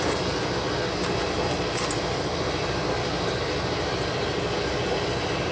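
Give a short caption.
Steady hum of running machinery, even throughout.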